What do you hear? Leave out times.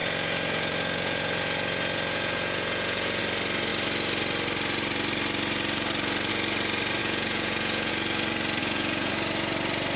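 Carburetted engine of the Thunderstorm Generator prototype, just started and running steadily at idle.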